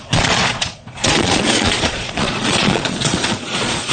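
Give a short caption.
Cardboard box flaps being pulled open and plastic packing bags crinkling and rustling as they are handled, in irregular bursts.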